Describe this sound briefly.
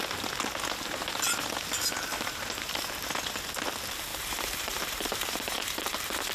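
Steady rain pattering, with many small, sharp drop ticks scattered through it.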